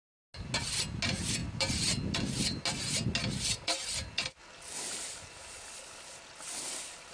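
A scythe blade being whetted with a sharpening stone: quick scraping strokes, about four a second, for about four seconds. Then the scythe swishes through standing grass in mowing strokes, one about every two seconds.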